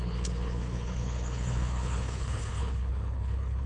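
Kenworth W900L semi truck's Cummins ISX diesel engine running steadily at highway cruise, heard as a constant low drone inside the cab. A faint high whistle rises in pitch over the first few seconds.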